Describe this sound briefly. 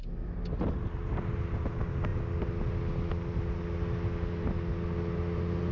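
Toyota MR2 AW11 driving along, heard with the microphone held outside the car.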